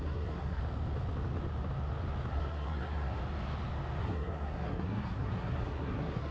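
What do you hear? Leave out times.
Motorcycle riding steadily along a road: a continuous low rumble of engine and tyres with wind buffeting the microphone.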